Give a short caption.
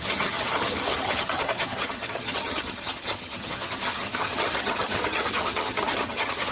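Boar-bristle shaving brush (Omega 11775) being worked briskly over a wet, bearded face, whipping shaving cream into lather: a faint, continuous scratchy rubbing made of many quick strokes.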